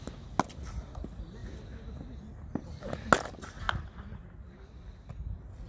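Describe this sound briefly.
Sharp knocks of cricket bats hitting balls at net practice: about six strikes at irregular intervals.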